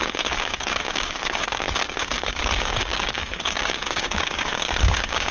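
Heavy rain on a tent's flysheet, heard from inside the tent as many irregular taps of drops, with some rustling of the tent fabric. A low thump comes about five seconds in.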